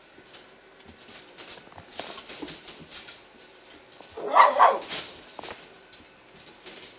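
American red nose pit bull terrier puppies scuffling in a pen, with scattered light clicks and scratches. One short, loud puppy bark comes about halfway through.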